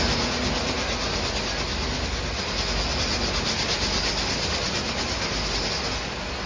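Coloured pencil rubbing on drawing paper in quick, faint back-and-forth shading strokes, laying down a base layer of colour.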